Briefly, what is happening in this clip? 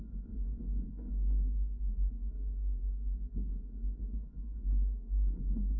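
Low rumble of a vehicle driving slowly over a rocky dirt track, picked up by a dash camera inside the cab, with a steady engine hum beneath and a few sharp clicks of stones and the body.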